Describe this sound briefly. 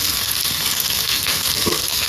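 Sliced onions and cumin seeds sizzling steadily in hot oil in a kadhai.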